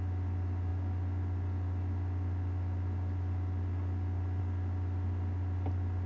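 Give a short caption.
A steady electrical hum, the loudest thing throughout.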